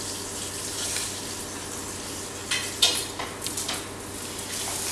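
Room tone: a steady low hum under a faint even hiss, with a few soft clicks or rustles about three seconds in.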